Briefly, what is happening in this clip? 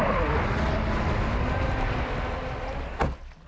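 Onboard sound of a radio-controlled speedboat under way: water and wind rushing past the hull, with a motor whine that wavers in pitch.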